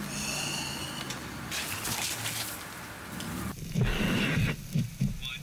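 A large pile of burning match heads hissing as it flares. From about three and a half seconds in come louder, irregular gusts of rushing noise.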